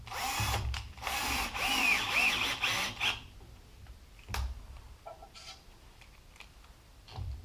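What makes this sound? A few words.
drill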